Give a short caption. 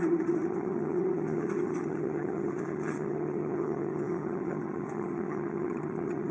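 Steady cabin drone of an Airbus A330 on the ground with its engines at idle, heard from inside the cabin: an even rushing hum with one constant low tone.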